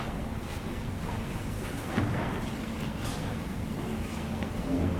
Cantoblanco Universidad, Madrid, España - Reading room
I chose a table in the middle of the room and sit down. I put the microphone at the
middle of the table. There are not many people. At the next desk someone takes out a
notebook from his backpack and puts it on the table. The dragging
of a chair far can be heard from where I am. Sound of steps in the stairs that heads to the second
floor. Someone sneezes. It is heard the typing on the laptops. More steps. Murmurs.
Moving things on the tables. The zip of a backpack while it's opened. Beeps of returning a
book.
Recorded with a Zoom H4n.